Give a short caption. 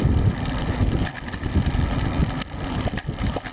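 Wind rushing and buffeting over the microphone of a camera mounted on a racing bicycle riding at about 20 mph: a steady low rumble that keeps swelling and dipping.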